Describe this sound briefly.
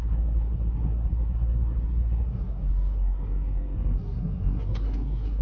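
Inside the cabin of a BMW X3 F25 2.0d, a four-cylinder turbodiesel with an automatic gearbox, under way: a steady low engine drone with road noise.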